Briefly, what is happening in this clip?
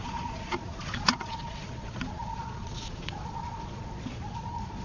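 Forest ambience.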